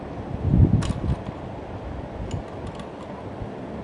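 Handling noise and small metal clicks as the parts of a vintage Frigidaire bellows cold control are fitted together by hand. There is a bump and a sharp click about a second in, then a few faint ticks.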